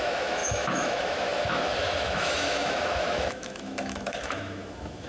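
A steady hiss of room noise with a few soft taps and two short high squeaks. It then drops abruptly to a run of quick, light, scattered clicks.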